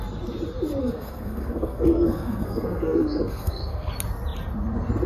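A dove cooing, a run of low, rounded coos.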